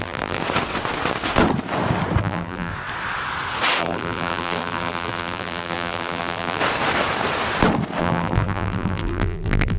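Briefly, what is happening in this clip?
Funke Mixed Flowers P1 firecrackers with fountain pre-burners going off one after another.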